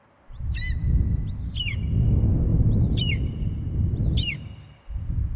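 A bright chime rings at the very start and stops after about half a second. A bird then gives a whistling call four times, about once a second, over a low rumble of wind on the microphone that drops out briefly about four and a half seconds in.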